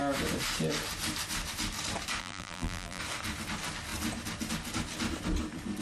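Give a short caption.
Kitchen knife sawing back and forth through the crust of toasted sandwich bread on a plastic cutting board, trimming off the crusts: a run of quick scraping strokes.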